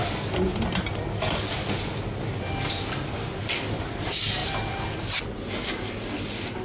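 Kitchen clatter of dishes and utensils: scattered light knocks, with two short, louder noisy bursts about four and a half and five and a half seconds in.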